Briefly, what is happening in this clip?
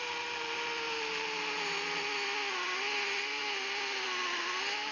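Husqvarna 120i battery-powered chainsaw cutting into a tree trunk: a steady electric motor whine that sags in pitch as the chain bites into the wood and rises again as it eases off.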